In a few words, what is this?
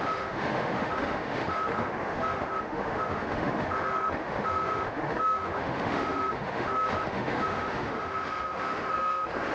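snow groomer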